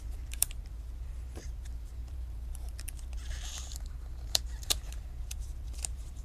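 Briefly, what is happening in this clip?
Small clicks and scratchy handling noises of gloved fingers working at a laptop LCD panel's display cable connector and the tape holding it.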